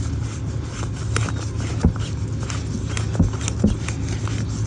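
Threaded plastic nuts of a PVC compression coupling being screwed tight by hand, with faint scraping and ticking and three sharper knocks, about two, three and a half and four seconds in, over a steady low hum.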